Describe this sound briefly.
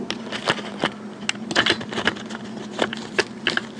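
Handling noise from a handheld camera.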